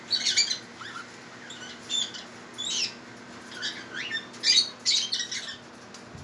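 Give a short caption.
Caged parrots, white cockatiels among them, giving short, shrill squawks and chirps in quick clusters, some calls sliding in pitch.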